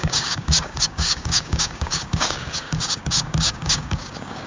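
A hand rubbing and brushing against the camera and its microphone: a fast, irregular run of short scuffing, rustling strokes that dies away about four seconds in.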